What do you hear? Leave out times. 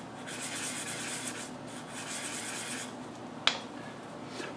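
Blade bushing held in a metal pivot lap, rubbed in circles on 220-grit abrasive paper over a glass plate: a steady gritty scraping.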